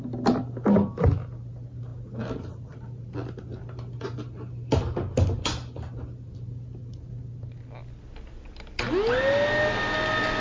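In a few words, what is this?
vacuum cleaner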